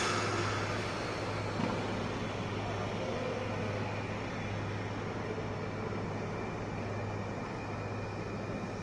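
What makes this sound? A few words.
grinder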